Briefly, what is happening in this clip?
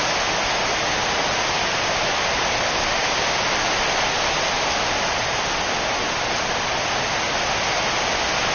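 Steady rain falling on dense tropical foliage: an even hiss that holds at one level, with no single drops, thunder or other events standing out.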